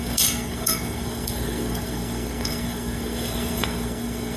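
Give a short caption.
A metal fork clinking against a ceramic plate a few times.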